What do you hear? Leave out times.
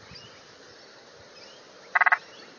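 A chorus of frogs calling.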